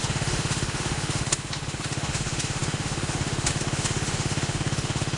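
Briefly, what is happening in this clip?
Antique farm engines running steadily in a continuous low mechanical din.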